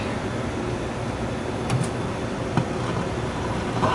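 Steady background noise, with a pair of sharp clicks about two seconds in and a fainter click a little later, from the knob of a 1975 Motorola Quasar tube television being switched on.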